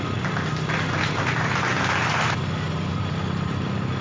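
Boat engine running steadily, heard from on board. About a second in, a rushing hiss joins it for about a second and a half.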